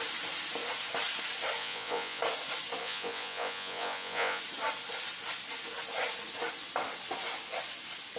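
Spiced onion-tomato masala paste sizzling in oil in a nonstick frying pan while a wooden spatula stirs and scrapes it: a steady hiss with frequent short scraping strokes. The paste is being sautéed until the raw smell of the spice powders is gone.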